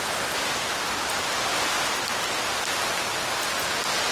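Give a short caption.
Campfire crackling: a steady hiss with scattered sharp pops.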